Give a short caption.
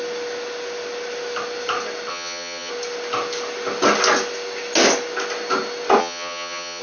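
Scattered clicks, taps and snaps of hands and tools working electrical wires in a wall-mounted electrical box.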